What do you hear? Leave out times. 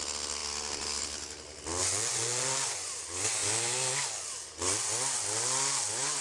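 Two-stroke gasoline chainsaw revved up and down in repeated bursts as it cuts through brush and a log, dropping back to a lower, steady run between the cuts.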